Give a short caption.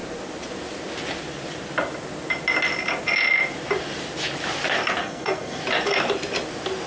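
Scattered metallic clinks and knocks, some briefly ringing, as a 2015 Ducati Scrambler's front wheel is fitted between the fork legs and its axle is lined up through the hub.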